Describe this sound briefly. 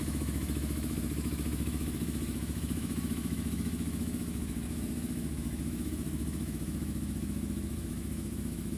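KYMCO Quannon 150 Fi's single-cylinder fuel-injected engine idling steadily in neutral, with no revving.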